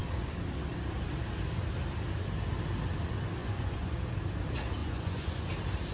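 Steady rumble of street traffic, motorbikes and cars passing close by. Several light clinks of metal utensils come in the second half.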